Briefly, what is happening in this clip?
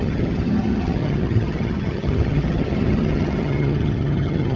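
Small boat outboard motor running steadily as the boat moves along.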